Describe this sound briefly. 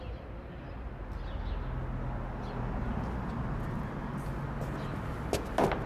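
Steady low outdoor rumble of street ambience.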